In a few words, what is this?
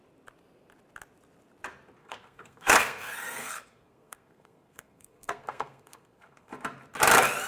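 power driver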